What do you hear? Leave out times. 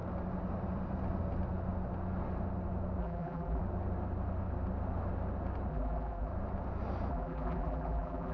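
Scania K124 360 bus's 12-litre straight-six diesel running at highway cruising speed, heard from inside the driver's cab as a steady low drone.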